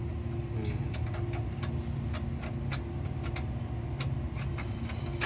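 Forklift engine idling steadily on freshly changed oil, with a light ticking about three times a second over the hum.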